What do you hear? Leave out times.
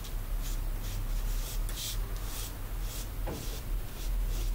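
A small teardrop-shaped ink pad dabbed and rubbed across paper to spread stamp ink: a series of soft, scratchy strokes over a low steady hum.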